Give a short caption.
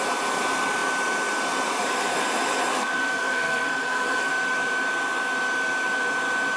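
Heat gun blowing steadily with a constant high whine, shrinking a heat-shrink sleeve onto a tool grip.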